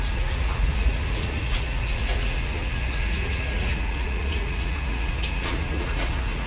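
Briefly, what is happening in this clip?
Water from a hose spraying steadily onto a bare brick wall, wetting the newly built brickwork to cure it.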